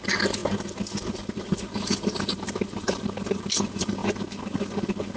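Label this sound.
clicks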